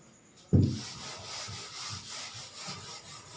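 Whiteboard duster wiping a whiteboard: a single knock about half a second in, then a run of repeated back-and-forth rubbing strokes as the writing is erased.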